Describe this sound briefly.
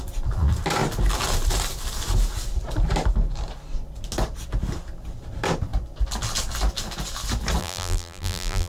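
Hands handling a cardboard trading-card hobby box: the lid scraping and sliding off and foil card packs rustling as they are lifted out, with a few sharp knocks against the table.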